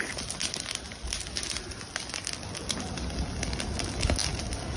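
Smoky bonfire of green garden cuttings crackling, with scattered sharp pops and snaps at irregular intervals.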